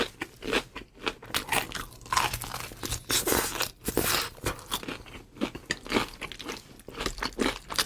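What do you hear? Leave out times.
Close-miked eating: crisp crunching bites into a fried cutlet and wet chewing.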